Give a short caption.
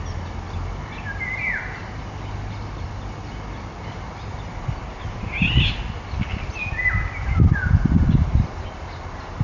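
A bird singing short phrases, about five of them with pauses between, each a quick run of high notes.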